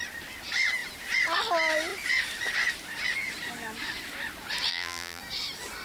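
A flock of gulls calling over water, short harsh cries repeating every half second or so.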